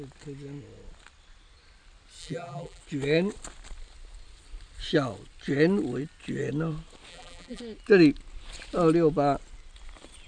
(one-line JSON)
{"title": "草楠濕地, 桃米里, Nantou County - Professor of ecology tour", "date": "2016-03-26 09:13:00", "description": "in the wetlands, Bird sounds, Professor of ecology tour", "latitude": "23.95", "longitude": "120.91", "altitude": "591", "timezone": "Asia/Taipei"}